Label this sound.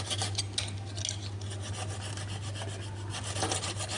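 knife scraping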